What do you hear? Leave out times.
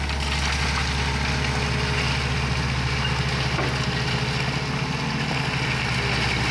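Caterpillar 375L excavator's diesel engine running steadily as the machine digs and swings.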